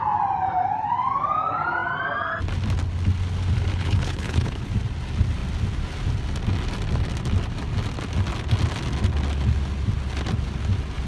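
An emergency-vehicle siren wails, its pitch falling and then rising, until it cuts off abruptly about two and a half seconds in. After that, heavy rain pelts a car under a steady low rumble.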